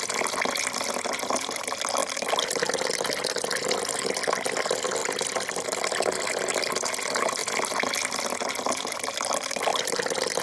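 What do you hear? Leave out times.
A thin stream of coffee pouring into a porcelain cup.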